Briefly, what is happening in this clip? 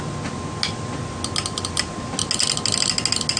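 Light plastic clicks and taps from an Empire Axe paintball marker being handled: a couple of single clicks.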